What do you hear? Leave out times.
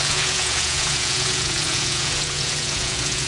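Grasshoppers deep-frying in hot oil in a metal pan, sizzling steadily as they turn crispy. Tongs and a spatula scrape and clink against the pan several times as the insects are stirred and lifted out.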